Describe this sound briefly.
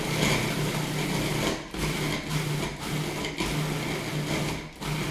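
Countertop food processor running, its blade grinding pitted dates, maple syrup and a little warm water into a thick, sticky paste. A steady motor hum with several brief dips in the sound.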